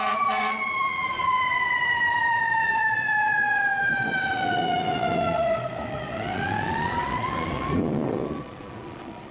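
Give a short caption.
Fire apparatus mechanical siren winding up quickly and coasting down slowly in pitch, over and over.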